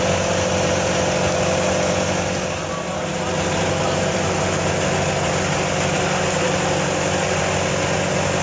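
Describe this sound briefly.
An engine aboard a fishing boat running steadily at a constant speed, a continuous even drone.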